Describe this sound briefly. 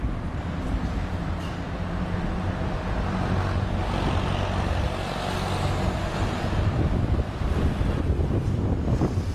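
Road traffic, motor vehicles running past, with wind rumbling on the microphone of a moving bicycle.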